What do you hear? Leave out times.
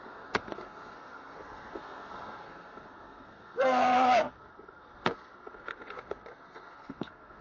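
Sea water splashing and sloshing around an action camera held in the shallow surf, muffled, with many sharp knocks and crackles of water striking the camera.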